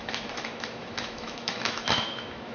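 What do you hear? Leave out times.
Plastic bag of shredded mozzarella crinkling and clicking as it is handled.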